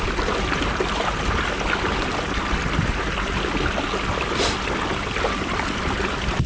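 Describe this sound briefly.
Steady sloshing of water against the hull of a Hobie Pro Angler 14 fishing kayak, with wind on the microphone.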